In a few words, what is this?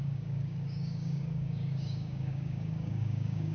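vehicle engine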